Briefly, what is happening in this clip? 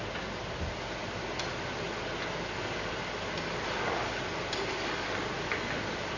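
Coconut fish curry gravy boiling in a pot on a gas stove: a steady bubbling hiss, with a few light clicks of a spoon against the pot.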